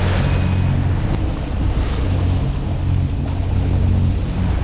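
Water rushing and splashing along the hull of a Beneteau sailboat under way, over a steady low engine hum, with wind on the microphone.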